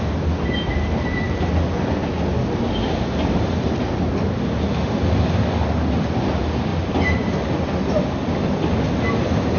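Electric commuter train running across a steel truss railway bridge: a steady rolling rumble with a few brief, faint high wheel squeals.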